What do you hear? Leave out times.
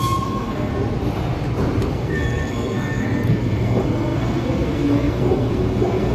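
Railway platform ambience from an MTR East Rail line train moving through the station.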